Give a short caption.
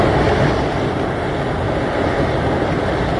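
Steady wind noise buffeting the microphone, with the rush of waves on choppy water underneath; no distinct events.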